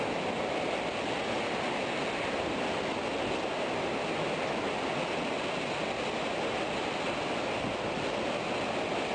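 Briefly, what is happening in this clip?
Heavy typhoon rain and wind pouring down steadily, an even, unbroken rushing hiss with no let-up.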